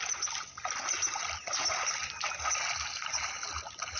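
Bare feet wading through shallow river water, with irregular splashes and sloshing at each step.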